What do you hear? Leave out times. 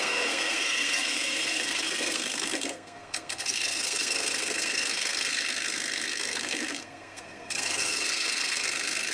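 A hand-held turning tool cuts a spinning block of pitch pine on a wood lathe, with a loud rasping hiss of shavings coming off the wood.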